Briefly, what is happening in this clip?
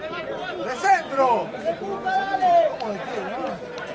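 Several voices calling and chattering over one another, no words clear.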